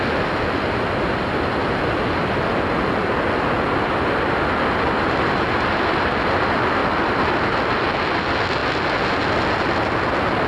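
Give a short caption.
RS-25 liquid-hydrogen/liquid-oxygen rocket engine firing steadily on a test stand: a continuous, loud rushing noise that keeps the same pitch and level throughout.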